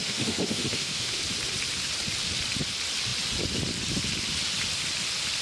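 Whole frogs deep-frying in a wok of hot oil: a steady sizzle with scattered popping bubbles.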